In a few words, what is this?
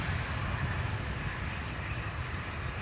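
jet engine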